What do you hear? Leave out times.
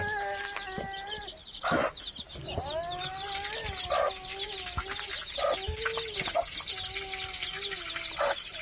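A hen making a run of long, drawn-out calls one after another.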